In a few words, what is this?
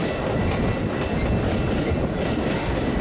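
train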